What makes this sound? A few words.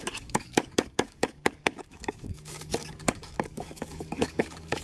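fish scaling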